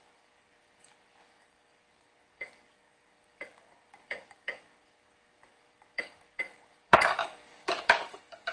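Metal baby spoon clinking in a clear bowl and knocking on a plastic high-chair tray as a baby feeds herself: scattered single clinks, then the loudest clatter about six and a half to seven and a half seconds in as the spoon is banged down on the tray.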